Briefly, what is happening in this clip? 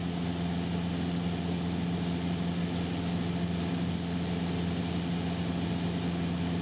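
A high-wing light aircraft's engine and propeller running steadily in flight, heard inside the cabin with an even rush of air noise. The pitch and loudness hold constant throughout.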